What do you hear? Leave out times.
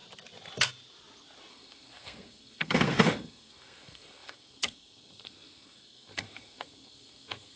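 Scattered clicks and knocks of a cordless jigsaw being handled and set against a 2x4.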